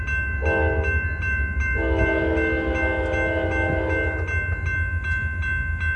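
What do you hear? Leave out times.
Grade-crossing warning bells ringing in a steady rhythm.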